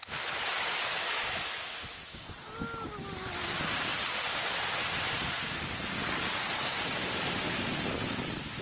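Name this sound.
ocean waves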